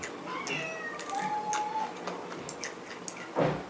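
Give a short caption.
Close-up eating sounds of crunchy tortilla chips with salsa being bitten and chewed, in sharp crackling crunches, with spoon and glass-bowl clinks.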